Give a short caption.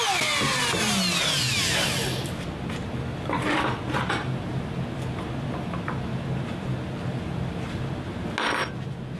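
Compact trim router running at full speed.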